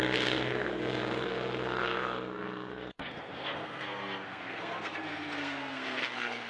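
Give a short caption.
Supermarine Spitfire's Rolls-Royce Merlin V-12 swelling to a loud low flyby, its engine note dropping in pitch as it passes.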